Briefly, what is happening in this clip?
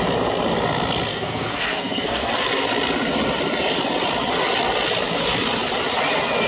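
Mi-17 helicopter hovering close by: the loud, steady chopping of the main rotor over the whine of its turbine engines.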